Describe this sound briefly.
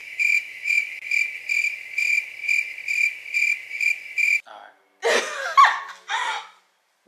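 Crickets chirping.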